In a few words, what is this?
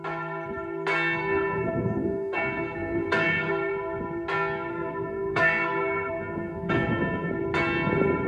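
church bell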